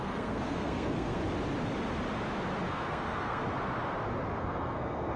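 Loud, steady rush of noise from an Estes Skywriter model rocket lifting off on a C6-5 motor and climbing: the motor's burn and air rushing over the body, as heard by a small keychain camera taped to the rocket.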